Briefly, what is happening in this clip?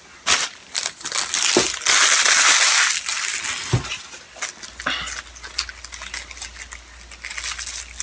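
Headphone packaging being unpacked by hand: paper and packing material crinkling and rustling in bursts.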